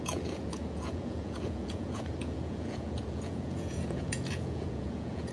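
Crisp clicks and crunches of someone chewing raw vegetables close to the microphone, over a steady low machine hum.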